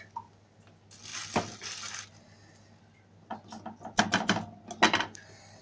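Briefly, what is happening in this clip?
Tomato sauce being scooped out of a plastic bag in a metal bowl and dropped onto a tray of chicken: plastic crinkling and scraping.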